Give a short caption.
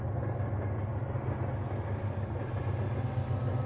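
Distant diesel freight locomotives working as the train approaches, a steady low rumble. These are 3TE10M units with 10D100 two-stroke diesel engines.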